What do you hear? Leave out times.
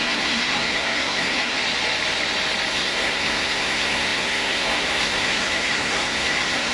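Band sawmill running steadily, its blade cutting lengthwise through a hard acacia log, with the motor and blade noise holding an even level throughout.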